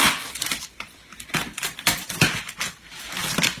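Cardboard box being pulled and torn open by hand, with one loud burst about a quarter second in and several shorter tears and crinkles after it.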